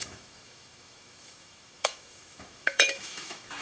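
A handful of light, sharp clinks and knocks, scattered through a quiet stretch: a stainless steel pitcher and a spatula touching the ceramic slow-cooker crock as lye solution is poured into melted oils.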